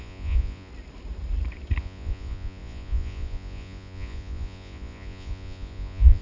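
Wind buffeting the camera's microphone, an uneven low rumble that swells and fades, over the faint hiss of a river, with a few small clicks.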